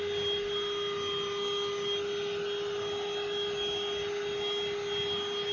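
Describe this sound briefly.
Grundig VCH 9929 L cordless handheld vacuum running with a steady whine while picking up wood shavings from a fabric car seat.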